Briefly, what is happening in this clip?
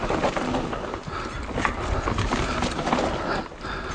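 Hardtail mountain bike riding fast down a dry, rocky dirt trail: tyres rolling over dirt and roots.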